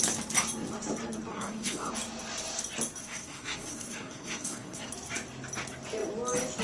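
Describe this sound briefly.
Pembroke Welsh Corgi puppy making playful dog noises as it spins with a plush toy in its mouth.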